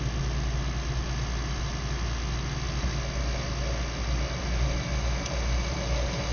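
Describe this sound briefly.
Steady low hum of a rod-wrapping machine's electric motor turning a fishing rod while thread is wound onto a guide.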